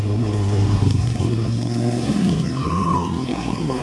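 A column of cruiser and bobber motorcycles riding past one after another, their engines running loud and low, with a short falling whine about three seconds in.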